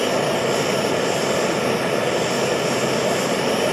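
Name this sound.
boat engine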